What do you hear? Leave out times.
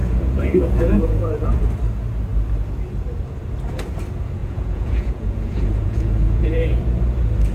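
Volvo B9TL double-decker bus's six-cylinder diesel engine running with a steady low drone, mixed with road noise, as heard from the upper deck.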